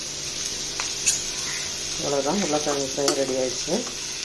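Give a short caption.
Potatoes sizzling as they fry in a stainless steel kadai, with a metal spoon stirring them and clinking and scraping against the pan.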